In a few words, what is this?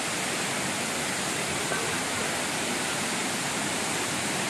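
waterfall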